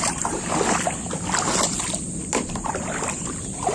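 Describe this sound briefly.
Footsteps wading through shallow floodwater, the water splashing and sloshing irregularly with each step.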